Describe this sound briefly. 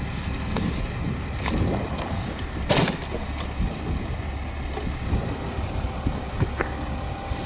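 Truck engine running at a steady idle, with scattered knocks and clunks over it.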